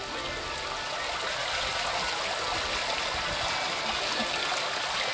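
Water from a tiered fountain splashing and trickling steadily into its stone basin.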